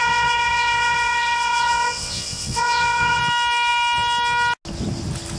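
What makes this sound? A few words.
bugle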